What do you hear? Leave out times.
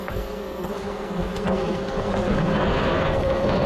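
A swarm of wild bees buzzing in a steady hum, with scattered sharp snaps.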